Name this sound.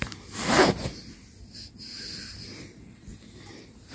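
dog breathing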